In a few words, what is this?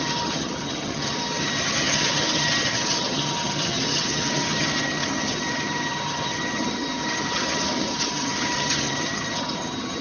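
vacuum cleaner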